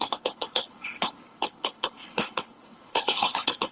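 Stylus tip tapping on a tablet screen in quick short strokes, drawing dashed lines: a string of sharp, light clicks, bunched in fast runs at the start and again near the end, sparser in between.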